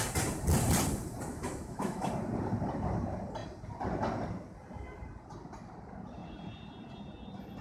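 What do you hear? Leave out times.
R62A New York City subway train departing an elevated station.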